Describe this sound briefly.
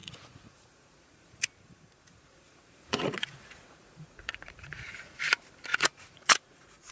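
Clicks and scrapes of a Glock 19 being reassembled by hand: the stainless steel guide rod and recoil spring are seated in the slide and the slide is run back onto the polymer frame.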